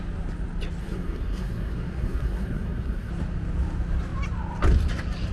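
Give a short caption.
Steady low rumble of a vehicle engine running.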